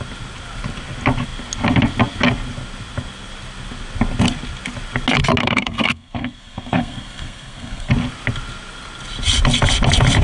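Small top-handle chainsaw, an Echo CS-271T, idling steadily with sharp knocks and clacks of climbing gear and wood over it. The loudest knocks come in a cluster about halfway through, and near the end comes a louder, denser run of rapid strokes.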